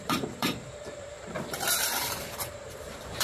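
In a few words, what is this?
knocking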